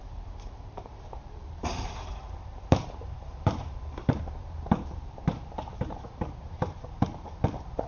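Basketball dribbled on a concrete patio: a run of sharp bounces, about two a second, starting about three seconds in. A brief rush of noise comes just before the first bounce.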